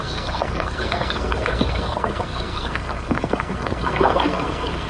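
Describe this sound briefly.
Canoe on calm water.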